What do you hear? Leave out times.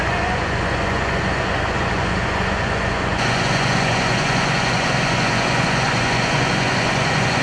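Fire truck's engine running steadily, a loud low hum with a steady noise over it.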